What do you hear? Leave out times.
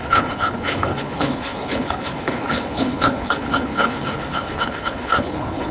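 Steel chisel scraping and paring wood, hollowing the blade recess in one half of a wooden knife sheath.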